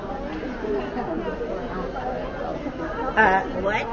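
Indistinct chatter of many shoppers talking at once in an enclosed mall. Near the end, one nearer voice briefly rises above the rest.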